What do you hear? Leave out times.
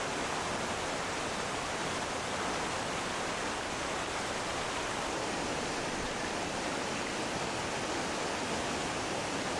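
Rushing water from the falls and stream below a reservoir dam: a steady, even rush with no breaks.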